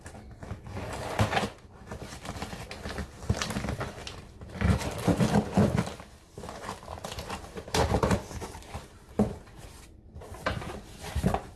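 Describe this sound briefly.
A cardboard shipping box being handled and opened by hand.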